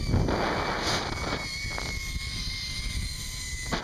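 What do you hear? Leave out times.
Zip-line trolley pulleys running along the steel cable with a thin whine that slowly falls in pitch, under gusts of wind buffeting the microphone.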